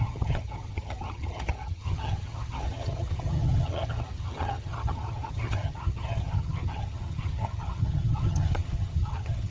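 German shepherd gnawing a bone: scattered sharp clicks and cracks of teeth on bone, with panting between bites. Low rumbles come and go, the loudest about seven and a half to nine seconds in.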